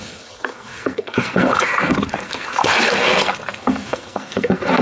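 Water poured from a plastic jug into a bucket of leftover dal and pickle, splashing and sloshing in several short spells.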